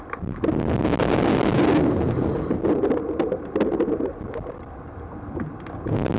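Scuba diver's exhaled regulator bubbles rushing past an underwater camera housing: one long loud exhalation, a quieter spell about four and a half seconds in, then the next exhalation starting near the end. A few light knocks on the housing near the start.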